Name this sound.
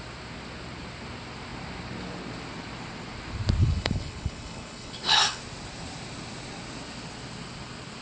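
bird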